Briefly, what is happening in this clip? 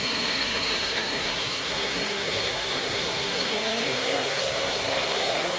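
Woodworking machine motors running with a steady whine.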